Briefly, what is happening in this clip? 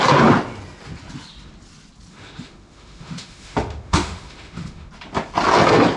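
A barn stall being cleaned out.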